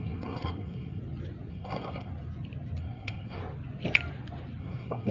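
Small objects being picked up and handled on a wooden tabletop: light taps and clicks, the sharpest about four seconds in, over a low steady hum.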